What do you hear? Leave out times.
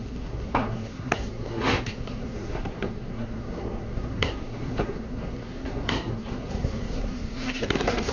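Hard plastic Lego Technic pieces clicking and knocking as they are handled and pressed together, a handful of separate clicks spread out, over a steady low hum.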